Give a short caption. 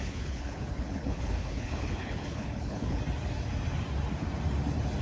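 A long freight train of autorack cars rolling past close by, a steady rumble of steel wheels on the rails.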